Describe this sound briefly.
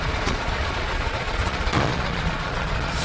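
Narrow-gauge diesel locomotive's engine idling steadily.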